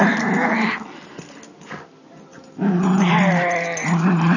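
Dog growling in play while tugging on a rope toy: one growl ending about a second in, then a longer one from near the three-second mark to the end.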